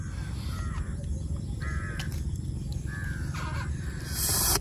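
Crows cawing, several separate caws, over a steady low rumble. A little after four seconds in, a brief loud rush of hiss stands out above them.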